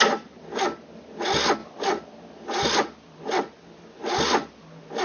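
Kubota Z482 two-cylinder diesel being cranked by its starter, turning over slowly in about eight labouring pulses, one every two-thirds of a second, without firing. It cranks this sluggishly because the jump-pack clips only rest on the small battery terminals and lose a lot of voltage.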